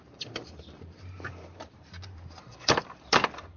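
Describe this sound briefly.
Plastic fan blade being fitted by hand onto an electric radiator-fan motor's shaft inside its plastic shroud: scattered light clicks and knocks.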